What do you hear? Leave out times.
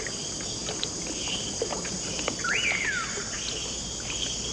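Insect chorus: a steady high-pitched trill.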